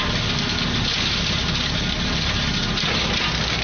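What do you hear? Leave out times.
Kubota B2650 compact tractor's diesel engine running steadily under a heavy hiss.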